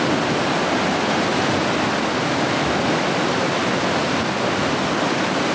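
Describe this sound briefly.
Whitewater of the East Fork Quinault River rushing through a narrow rock gorge: a steady, unbroken wash of water noise.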